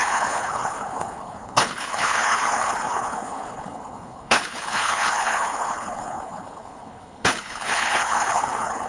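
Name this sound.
carbine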